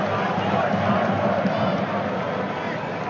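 Stadium crowd noise from a football match: a steady hubbub of many voices, broken off by a sudden cut just before the end.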